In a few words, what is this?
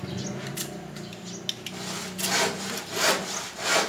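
knife cutting stem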